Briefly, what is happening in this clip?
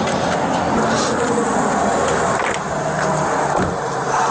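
Steady vehicle engine and road noise picked up by a police body camera's microphone, with a few faint knocks.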